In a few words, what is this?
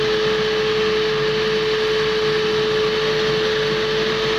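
food processor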